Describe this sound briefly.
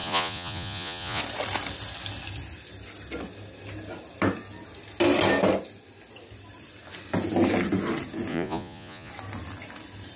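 Hot oil sizzling with a tempering of dried red chillies, green chillies and garlic in a steel pan, with a few sharp metal clinks.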